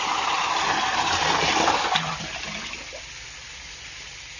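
Water gushing from a solar-powered pump's outlet into a concrete tank, a steady rush that turns much quieter about two seconds in.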